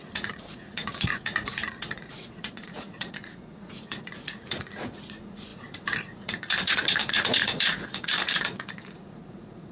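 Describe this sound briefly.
An aerosol spray paint can rattling in irregular bursts of clicks.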